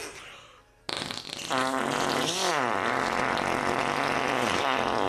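Fake fart noise blown with the mouth and hands pressed to the face. After a short trailing sound and a brief pause, one long, drawn-out raspy fart starts about half a second in and lasts about four seconds, its pitch dipping and rising again partway through.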